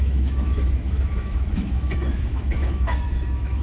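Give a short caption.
Freight cars of a train shoved by SD40-2W locomotives rolling through a grade crossing.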